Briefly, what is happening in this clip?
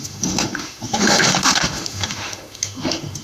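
Handling of a charger cable and its connector board held in a metal clip: scattered clicks and taps.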